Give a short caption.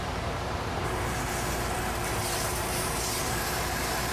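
Steady drone of a grill vent hood's fan.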